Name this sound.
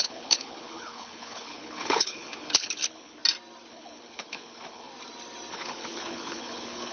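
wood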